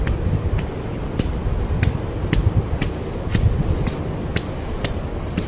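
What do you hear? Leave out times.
Footsteps of a person walking on a concrete path in cycling shoes.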